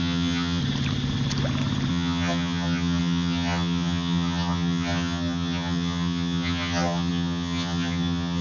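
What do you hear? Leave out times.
Hands splashing and sloshing in shallow muddy paddy water as fish are groped for.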